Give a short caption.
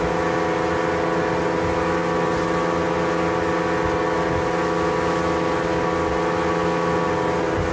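Speedboat running at steady cruising speed: a constant, loud engine drone holding one pitch, over the rushing hiss of spray and wake off the hull.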